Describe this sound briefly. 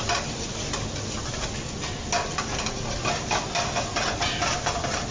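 Sliced onions sizzling as they fry in hot oil in a pan, with the spatula scraping and clicking against the pan as the onions are stirred continuously. A steady low rumble runs underneath.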